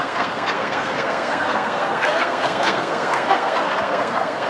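Theatre audience laughing steadily at a punchline, a crowd of many chuckles and laughs blended together.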